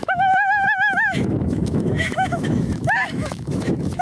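A woman's high-pitched, wavering squeal held for about a second while she runs, then short laughing yelps. Under these is the rush of wind on the microphone and the jostle of running.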